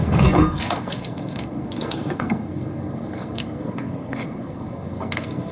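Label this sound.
kitchen handling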